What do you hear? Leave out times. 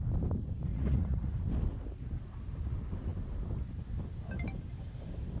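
Wind buffeting the microphone.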